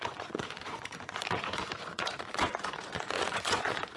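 Cardboard door of a Kinder advent calendar being pried open and a foil-wrapped chocolate egg worked out of its slot: crinkling and rustling with many small clicks, the sharpest about two and a half and three and a half seconds in.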